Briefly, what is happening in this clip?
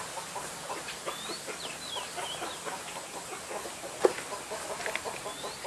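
Scattered short bird calls, irregular and coming in clusters, over a steady faint outdoor hiss, with a few sharp clicks or knocks along the way.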